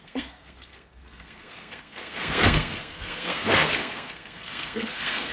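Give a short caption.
Large plastic bags rustling and crinkling as they are carried, pushed into place and set down, with knocks among the crackling.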